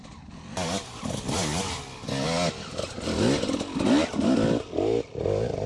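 Dirt bike engine revving, its pitch rising and falling again and again as the throttle is worked, louder from about half a second in.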